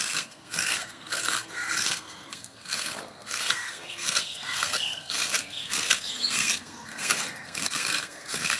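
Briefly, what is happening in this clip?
Fresh coconut flesh being scraped out of a half-shell onto a steel plate.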